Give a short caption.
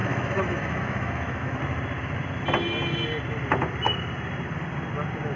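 Street traffic noise.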